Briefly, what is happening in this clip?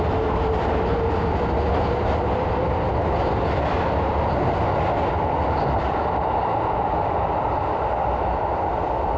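Tokyo Metro Marunouchi Line subway train running: a loud, steady rumble and rail noise.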